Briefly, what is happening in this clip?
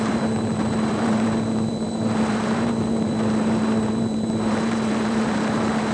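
RC model plane's motor and propeller droning steadily as heard from a camera on board the plane.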